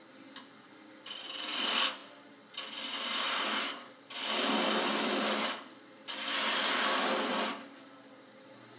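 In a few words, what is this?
wood lathe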